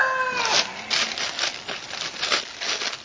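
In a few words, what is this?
rooster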